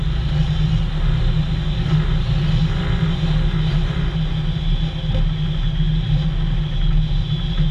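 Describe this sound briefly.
Vehicle engine running steadily at cruising speed, with road and wind noise, as heard from a camera mounted on the moving vehicle.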